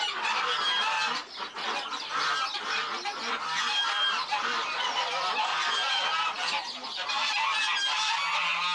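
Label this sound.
duck flock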